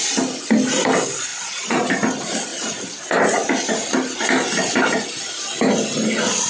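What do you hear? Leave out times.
A spatula stirring and turning stir-fried rice vermicelli and shredded vegetables in a speckled coated frying pan: irregular scrapes and soft knocks against the pan.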